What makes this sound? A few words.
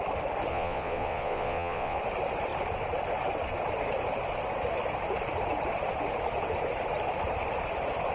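stream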